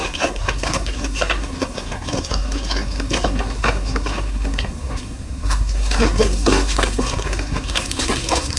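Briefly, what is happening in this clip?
Close-miked wet chewing and slurping of Buldak spicy stir-fried noodles with melted corn cheese, full of small irregular mouth clicks, with the odd click of metal chopsticks.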